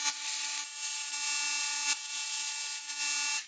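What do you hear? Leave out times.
CNC plasma cutter torch cutting steel plate: a crackling hiss.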